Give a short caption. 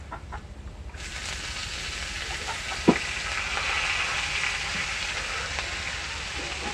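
Red amaranth leaves (lal shak) sizzling steadily as they fry in oil in a karahi.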